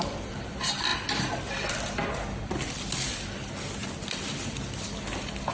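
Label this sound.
electronics handling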